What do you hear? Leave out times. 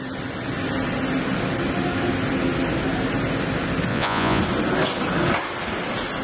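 Automatic wire-mesh fence welding machine running: a steady hiss of welding with many clicks and knocks as the wires are welded and the mesh is moved along.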